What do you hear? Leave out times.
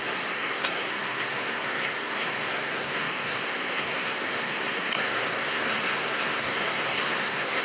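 A steady, even hiss with a few faint scattered clicks.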